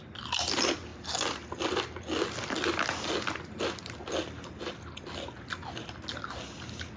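Two people biting into and chewing Maui Style potato chips: a sharp crunch about half a second in, then a run of irregular crisp crunches that grow fainter toward the end.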